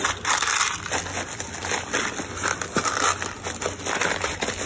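Plastic bags of small parts crinkling and rustling as they are pushed back into a tool bag pocket, with scattered small clicks. The crinkling is loudest about three-quarters of a second in.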